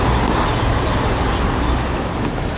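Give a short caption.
Steady outdoor background noise, a low rumble with a hiss over it.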